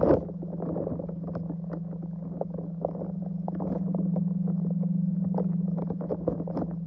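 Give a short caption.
Steady low hum of a Bestway sand filter pump running, heard under water in the pool, with scattered clicks and crackles of water moving over the microphone.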